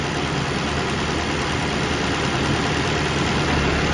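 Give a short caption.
2024 Toyota Prius's four-cylinder engine idling steadily in maintenance mode while its cooling system is bled.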